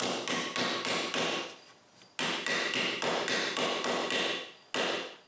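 Hammer tapping a steel Festool Domino knock-down fitting down into a mortise in hardwood, a steady run of blows about three a second, pausing briefly about one and a half seconds in, until the plate sits flush.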